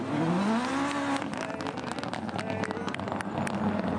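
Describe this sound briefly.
Rallycross car engine revving hard, its pitch climbing as it accelerates out of a loose-surface corner.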